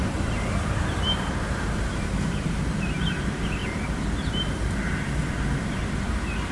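Birds giving short, scattered chirps over a faint, steady low outdoor rumble.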